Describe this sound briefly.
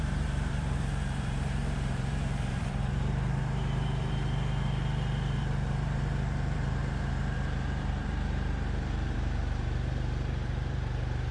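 Small gas engine of a portable bandsaw sawmill running steadily at an even pitch.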